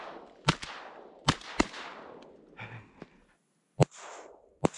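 Shotgun shots, about five sharp reports spread unevenly over a few seconds, each trailing off in a short rolling echo; the one about four seconds in is the loudest.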